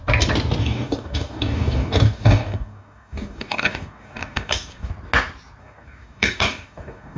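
Whirlpool dishwasher's loaded rack of pans rattling and clattering for about three seconds, with a loud knock near the end. Then come several sharp plastic clicks at the door, among them the detergent dispenser lid snapping shut over a tablet.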